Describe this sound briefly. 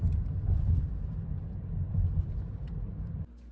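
Low, uneven rumble inside a car cabin that swells louder several times.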